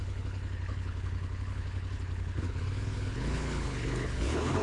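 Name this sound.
motorcycle engine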